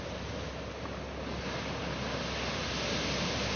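Morning Geyser erupting: a steady rush of water and steam that grows louder about one and a half seconds in.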